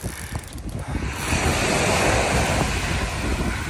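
Small surf waves washing onto a sandy beach, with wind buffeting the microphone; a wash swells and fades in the middle.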